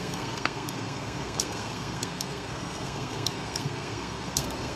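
Scattered light clicks and ticks of small metal tools and fingers working on an iPhone 5's internal parts, as the charging-port flex cable and its antenna are being detached. A steady low hum runs underneath.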